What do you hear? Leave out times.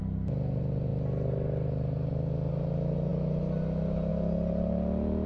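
Motorcycle engine heard from the rider's seat.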